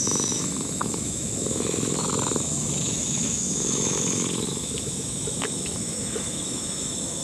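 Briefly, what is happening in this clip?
Old orange-and-white cat purring steadily as it is stroked under the chin.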